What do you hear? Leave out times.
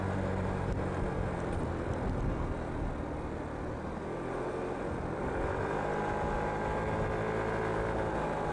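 Motor scooter's small engine running at speed.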